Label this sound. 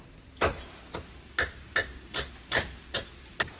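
hammer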